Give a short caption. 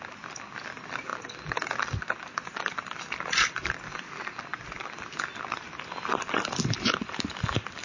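Footsteps on a wet, rain-soaked path, a run of soft crunching steps over a steady background hiss.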